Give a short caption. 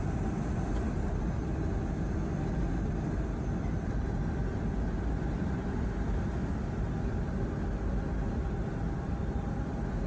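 Steady drone of a semi-truck's diesel engine and tyres at highway speed, heard from inside the cab: a low, even rumble with a faint steady hum rising out of it now and then.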